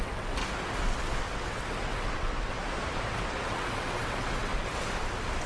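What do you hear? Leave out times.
Wind buffeting the microphone with a steady low rumble, over water sloshing around elephants wading in a pool.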